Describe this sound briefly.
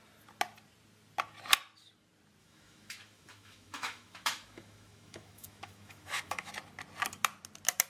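AA batteries being pressed into the plastic battery tray of a Traxxas transmitter.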